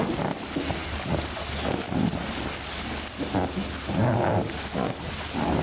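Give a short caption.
Water splashing in an inflatable paddling pool as baby elephants roll in it, with a hose spraying water into the pool.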